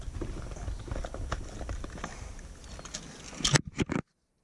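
Wind rumbling on the microphone, with scattered light clicks and knocks of handling in a kayak. Near the end comes a quick burst of louder clicks, then the sound cuts out completely.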